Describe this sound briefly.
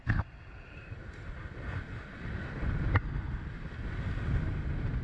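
Strong wind buffeting a GoPro camera's microphone.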